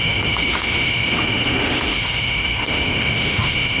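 A steady chorus of night insects such as crickets trilling at several high pitches, with scattered sharp crackles and pops from a burning wood campfire.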